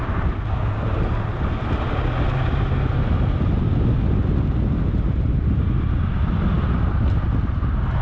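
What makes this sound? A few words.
car engine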